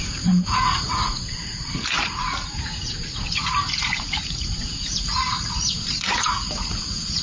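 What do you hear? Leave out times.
Hens clucking now and then over a steady, high insect drone.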